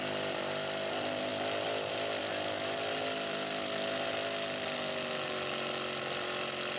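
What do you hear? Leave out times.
Front-engine nitro slingshot dragster's engine running on at a steady high rev while the crashed car sits in a cloud of smoke pouring from its rear wheels.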